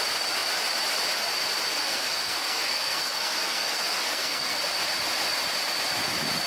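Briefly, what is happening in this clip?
Waterfall cascading down a rock face: a steady rush of falling and running water.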